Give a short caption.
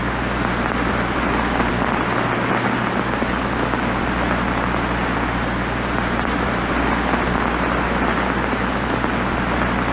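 Steady static hiss of an off-air television, with a low hum underneath and a few faint clicks scattered through.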